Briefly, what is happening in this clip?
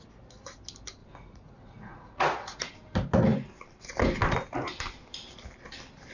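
A small cardboard box being opened and its contents handled: irregular rustling, scraping and a few sharp clicks and taps of cardboard and paper.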